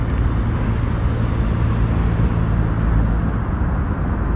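Steady rumble of road traffic, with a low vehicle engine hum through the first three and a half seconds.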